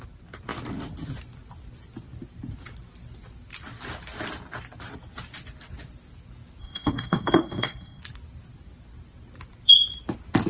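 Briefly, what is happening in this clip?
Rustling and light clicking as a leather shoulder strap with metal clasps is handled, in several short bouts.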